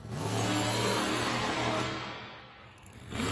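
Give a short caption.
Monster truck's V8 engine revving hard in repeated bursts, the pitch climbing and falling with each stab of the throttle as the truck drives around the dirt track.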